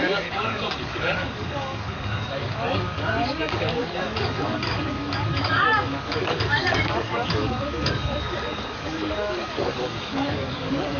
Kurort Rathen, Fährstelle Niederrathen - Reaction Ferry / Gierseilfähre, crossing river Elbe
This ferry ideally operates without a motor, so it's pretty silent and has a good ecological footprint.
(Sony PCM D50, OKM2)
Rathen, Germany, September 2018